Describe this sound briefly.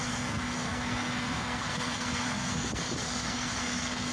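Steady hiss of a fire hose spraying water and foam over a steady engine drone.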